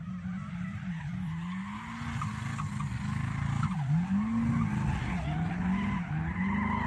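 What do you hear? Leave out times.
Drift car engine revving hard, its pitch rising and falling over and over, with tyres screeching as the car slides sideways.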